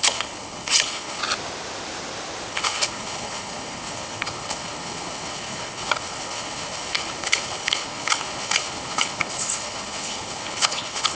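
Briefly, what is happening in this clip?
Knife chopping an onion on a plate: sharp, separate knocks of the blade striking the plate.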